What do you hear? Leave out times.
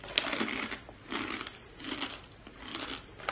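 Crunching as crispy fried chicken skin is chewed.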